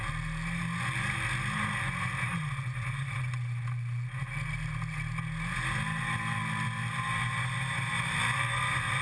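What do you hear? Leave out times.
Side-by-side utility vehicle's engine running under load, heard from the cab, its pitch dipping and rising several times with the throttle and terrain.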